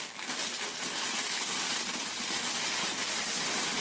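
Clear plastic packaging crinkling continuously as it is handled by hand to unwrap a disposable hookah hose.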